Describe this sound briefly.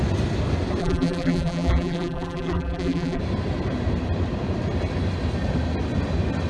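Freight train of covered hopper and tank cars rolling past close by: a steady, low rolling noise of steel wheels on the rails with a clickety-clack of wheels crossing rail joints.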